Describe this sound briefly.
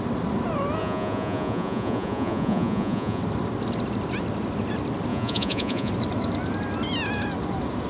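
Kittens mewing, short high calls repeated a number of times while they nurse, over steady outdoor background noise.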